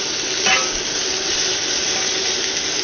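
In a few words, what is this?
frying food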